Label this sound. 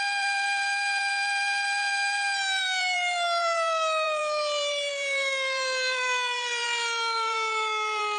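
tornado siren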